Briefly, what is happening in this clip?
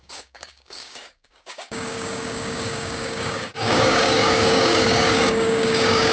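Cordless drill driving a carbide-tipped hole saw through a laminated board, cutting two holes.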